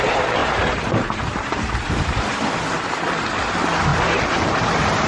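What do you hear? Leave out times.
Tesla Model 3's tyres churning through wet slush and snow, a steady rush of slushing heard from inside the car as it slips and slides on the driveway.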